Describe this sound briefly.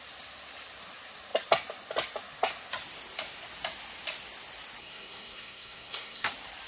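Insects chirring steadily in a high, even drone.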